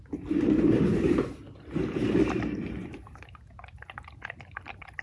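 Close-up mouth sounds at a small juice carton held to the lips: a run of quick, irregular small clicks from about halfway on, after two muffled rustling spells near the start.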